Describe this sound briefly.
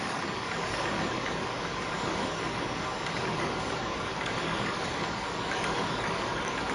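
Paper straw production line running continuously, with a steady, dense mechanical noise from its drives and cutters and a faint whine over it.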